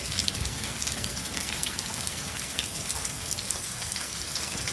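Steady rain falling, an even hiss with many separate drop hits ticking through it.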